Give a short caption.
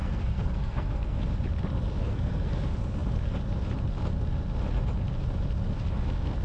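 Steady rumble of wind buffeting the microphone of a camera carried on a bicycle during a road ride.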